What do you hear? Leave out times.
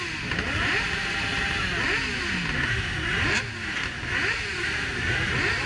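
A crowd of motorcycles revving their engines over and over, many throttle blips overlapping, each rising and falling in pitch.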